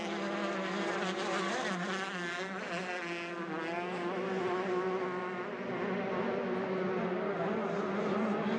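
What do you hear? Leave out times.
Several F-350 class racing boats' outboard engines running flat out at high revs. Their overlapping pitches waver up and down with throttle changes through the turn.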